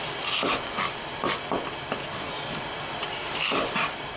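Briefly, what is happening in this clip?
Kitchen knife cutting Korean zucchini and green onion on a wooden cutting board: single sharp knocks at an uneven pace.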